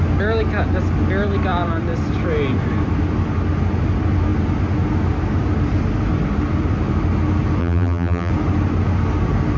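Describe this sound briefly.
Interior running noise of a moving Kinkisharyo P3010 light rail car: a steady low rumble of wheels on rail.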